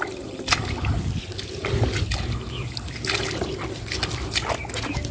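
Bare feet wading through shallow muddy water, making irregular small splashes.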